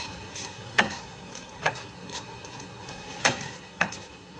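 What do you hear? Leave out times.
Metal hand wrench clicking and clinking against a bolt and the steel rear suspension parts as it is worked by hand. About a dozen sharp, irregular clicks.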